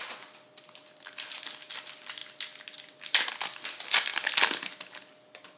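Foil wrapper of a trading-card pack crinkling as it is torn open and peeled apart by hand, in bursts, loudest from about three to five seconds in.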